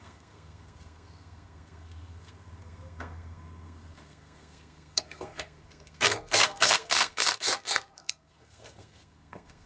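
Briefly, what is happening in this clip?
Metal parts of a Robin EC10 two-stroke engine clinking and knocking as it is taken apart by hand.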